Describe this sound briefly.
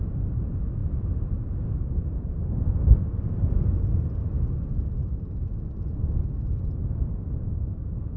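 Bicycle riding along a rough paved path: steady low rumble from wind on the microphone and the tyres on the pavement.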